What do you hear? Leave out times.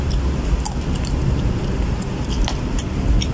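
A spoon clicking and scraping against a plastic food container as someone eats.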